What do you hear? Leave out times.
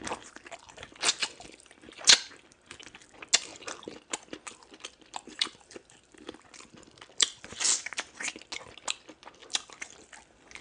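Close-up eating sounds of oxtail pepper soup: wet chewing and biting as meat is pulled from the oxtail bones, with many sharp mouth clicks and smacks and short bursts of sucking.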